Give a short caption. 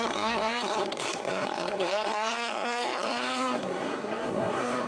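DLE 30 single-cylinder two-stroke gas engine and propeller of a 72-inch RC Extra 330SC aerobatic plane flying overhead.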